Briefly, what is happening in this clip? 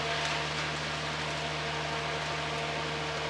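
Unattended construction-site machine running with a constant low hum and a broad hiss, a piece of equipment that switches itself on by itself.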